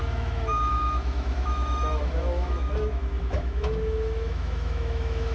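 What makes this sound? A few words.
backup alarm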